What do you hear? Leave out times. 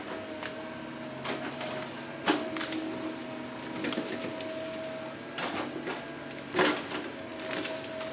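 Hitachi hydraulic excavator running with a steady engine and hydraulic drone while its bucket works among felled logs and branches, giving repeated knocks and clatters.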